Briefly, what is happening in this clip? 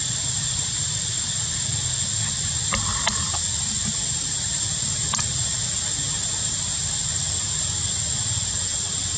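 Steady high-pitched insect drone, with a low rumble underneath and a few sharp clicks scattered through.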